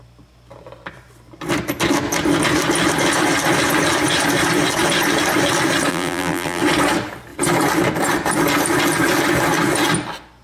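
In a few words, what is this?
pencil sharpener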